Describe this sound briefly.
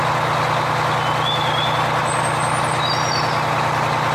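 Steady truck engine running.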